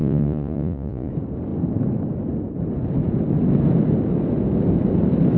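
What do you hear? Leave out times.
Wind noise on the camera microphone of a paraglider in flight.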